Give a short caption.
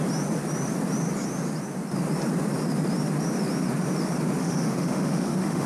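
Steady rushing wind noise on the microphone.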